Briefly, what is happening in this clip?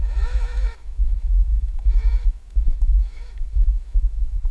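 Heavy, steady low rumble on the microphone.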